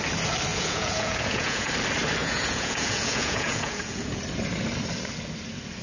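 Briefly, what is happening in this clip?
Mountain bikes riding past on a dry dirt trail, their tyres hissing and crunching over gravel and dust in several swells as riders go by.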